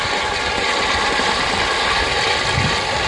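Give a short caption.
Cast-iron high-level cistern refilling after a test flush.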